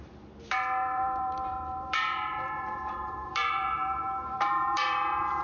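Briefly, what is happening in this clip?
Hanging metal Thai temple bells struck one after another with a wooden pole striker, each blow leaving a long ringing chord of several tones.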